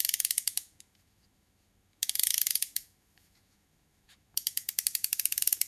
Sound of winding up a cheap wind-up toy
toy, children